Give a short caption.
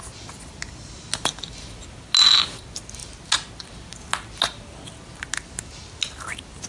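Clear jelly slime being squeezed and pulled between the fingers: irregular small sticky pops, clicks and crackles.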